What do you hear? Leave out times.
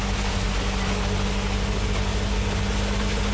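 Engine of a moving vehicle running steadily, heard from inside, with a low rumble and hiss from the wet road.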